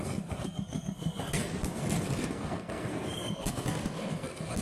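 Firecrackers and pyrotechnics going off in a packed stand: many sharp bangs in quick succession over a loud crowd din, with two short high whistles.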